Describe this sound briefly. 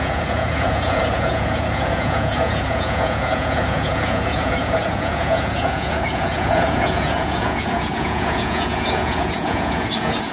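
Punni groundnut combine harvester running steadily under load, its engine and threshing machinery working as the tine pickup reel gathers windrowed groundnut plants.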